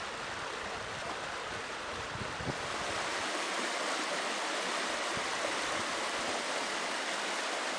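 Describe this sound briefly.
Shallow stream rushing and splashing over rocks, a steady unbroken water noise.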